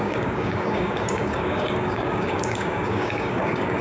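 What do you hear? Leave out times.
Soft mouth clicks and smacks of someone chewing with closed lips, scattered irregularly over a steady background hiss.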